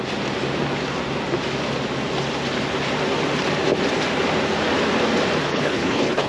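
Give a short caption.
Jeep Wrangler TJ engine running steadily at a constant low pitch as it drives a rough off-road trail, with a few short clicks and knocks over the engine noise.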